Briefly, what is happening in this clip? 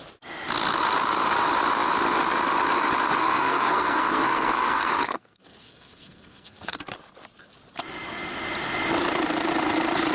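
Vertical milling machine running an end mill through solid cast iron, with a steady whine over the cutting noise. It comes in three spells with short breaks between them: a series of angular cuts that build up a radius on a steam-locomotive cylinder block.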